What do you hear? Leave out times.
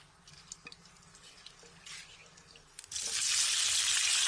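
Whole spices crackling and sizzling in hot oil in a wok, stirred with a wooden spatula.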